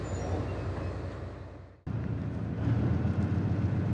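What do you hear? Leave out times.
A narrow-gauge diesel locomotive hauling passenger coaches past, its engine running over the clatter of wheels on the rails.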